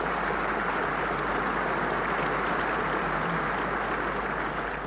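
A large hall audience of several thousand applauding steadily, dense even clapping that dies away near the end.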